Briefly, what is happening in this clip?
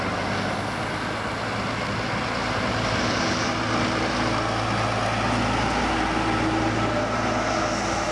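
Volvo FH16 610 truck's 16-litre straight-six diesel engine running steadily at low speed as the tractor pulls a refrigerated semi-trailer past, growing a little louder as it nears.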